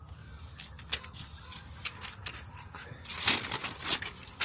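Plastic screen-protector packaging being handled: a sharp click about a second in, then a cluster of crinkling, rustling clicks from the clear plastic alignment tray and protective film about three and a half seconds in.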